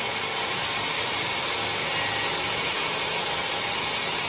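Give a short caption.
Band sawmill running and cutting through a teak log, a steady grinding noise.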